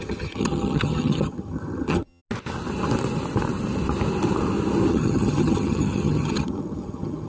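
Handheld camera handling noise: scattered knocks and rustling, with one sharp knock about two seconds in and a brief moment of dead silence right after it, then a steady outdoor hiss with a few faint clicks.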